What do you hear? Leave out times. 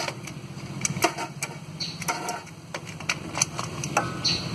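Irregular small clicks and taps of hands and tools working at a transmission speed sensor, unclipping its plastic electrical connector and loosening its mounting bolt, over a faint steady low hum.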